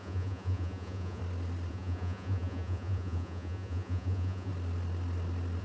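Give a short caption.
Steady low mechanical hum, as of a motor running.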